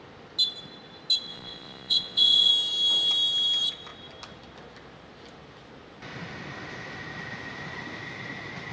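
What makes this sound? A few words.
referee whistle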